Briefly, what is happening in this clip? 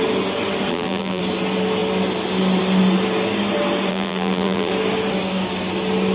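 Bissell PowerForce Helix upright vacuum cleaner running while it is pushed back and forth over carpet. Its motor gives a steady hum with a thin high whine above it.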